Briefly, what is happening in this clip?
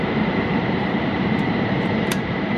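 Metal clicks and clanks from hands and a screwdriver working on a GAU-21 .50-caliber machine gun.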